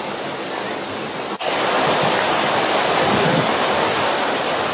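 Fountain jets splashing: a steady rush of falling water that breaks off for an instant about one and a half seconds in and comes back a little louder.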